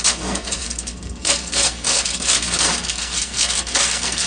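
Serrated bread knife sawing back and forth through a baked sponge cake, slicing off its top layer: a repeated rasping stroke about two to three times a second, with a short pause about a second in.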